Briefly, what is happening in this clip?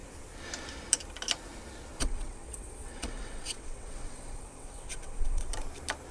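Irregular light metallic clicks and taps of a screwdriver and steel parts being handled on a metal lathe's cross slide while the gib and its screws are set.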